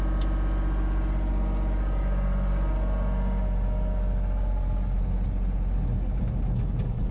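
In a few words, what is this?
excavator engine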